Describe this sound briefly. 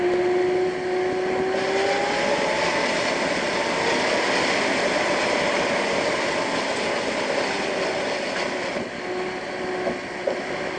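Car engine and road noise heard from inside the cabin.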